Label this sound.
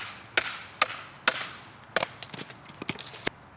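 knife chopping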